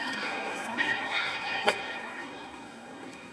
Dendermonde, België - Dendermonde carillon
From far, the Dendermonde carillon ringing the hour, and walking near me, a small dog really doesn't understand what I do !
Dendermonde, Belgium, 23 February 2019, 16:00